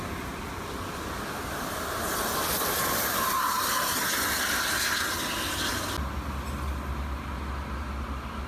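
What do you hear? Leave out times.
Toll-road traffic.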